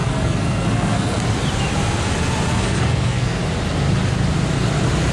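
Passenger train's coaches running away along the track: a steady low rumble of wheels on rails.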